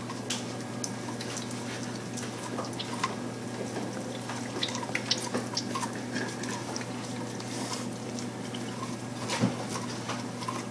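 Siberian husky gnawing kernels off a corn cob: faint, irregular wet crunching clicks, the sharpest a little after nine seconds in, over a steady low hum.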